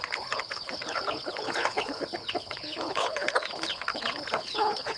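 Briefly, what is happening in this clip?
A flock of chickens clucking as they peck feed from a plastic pipe trough, with dense rapid tapping of beaks throughout.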